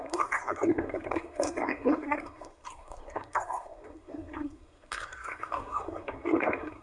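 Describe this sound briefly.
A man chewing soft fried beef-liver cutlet with buckwheat and gravy.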